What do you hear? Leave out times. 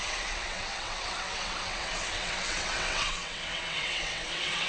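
Engines of several Mini and Micro class racing karts running on track, their pitch rising and falling again and again as they brake into and power out of the corners.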